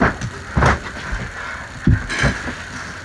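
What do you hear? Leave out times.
Pillows striking a person again and again: about a dozen irregular thuds in quick, uneven succession.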